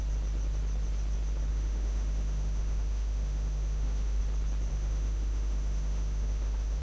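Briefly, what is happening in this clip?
Steady background noise with no speech: a low hum with hiss, and a faint high tone pulsing rapidly and evenly throughout.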